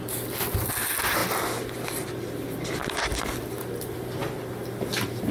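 Handling noise from the camera being moved into position: a rustle about a second in and a few sharp clicks and knocks about three seconds in, over a steady low hum.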